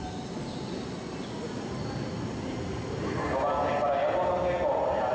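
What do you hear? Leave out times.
A Keikyu commuter train standing at the platform with its doors open, its equipment humming steadily.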